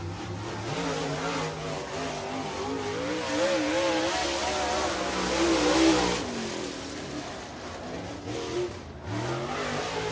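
Dirt super late model race car's V8 engine at speed on a lap of the track. Its pitch wavers up and down. It grows louder to a peak about six seconds in as the car comes by, then fades, and a fresh rise comes near the end.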